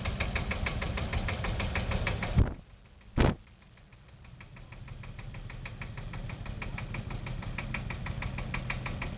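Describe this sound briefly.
Vintage tractor diesel engine running with a fast, even knock.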